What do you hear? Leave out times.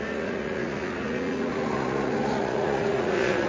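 Engines of small compact race cars running laps on a paved oval, their pitch rising and falling as they pass.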